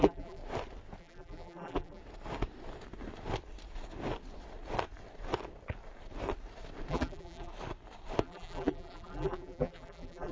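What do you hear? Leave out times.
A person chewing and biting mouthfuls of frozen shaved ice.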